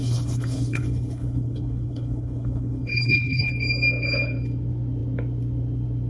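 Sipping hot coffee from a lidded paper cup, with a high, steady tone lasting nearly two seconds about three seconds in; a couple of faint clicks.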